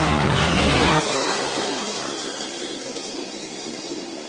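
A pack of Briggs & Stratton flathead kart racing engines running at speed in a race. The sound drops sharply about a second in and carries on quieter as the field runs farther off.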